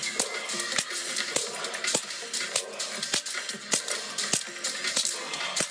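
Sharp smacks of a whip striking a bare foot sole, evenly paced at a little under two strikes a second, about eleven in a row.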